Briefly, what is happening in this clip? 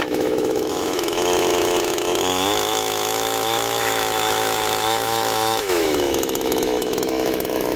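A power saw runs continuously at a steady pitch.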